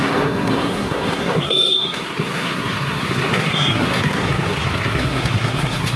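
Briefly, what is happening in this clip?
A police jeep's engine running steadily close by, with people's voices over it; the sound changes abruptly a few times where the footage is cut.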